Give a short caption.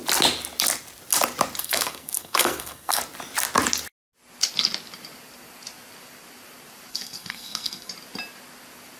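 Hands squeezing and pressing slime: a dense run of sticky crackling, popping and squelching sounds.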